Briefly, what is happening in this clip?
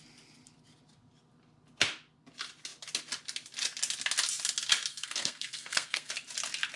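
Foil Pokémon TCG booster pack wrappers crinkling and tearing as they are handled and opened by hand.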